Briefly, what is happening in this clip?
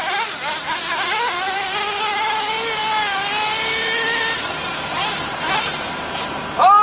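Small nitro glow engine of a Traxxas T-Maxx RC monster truck running with a high, steady buzzing note.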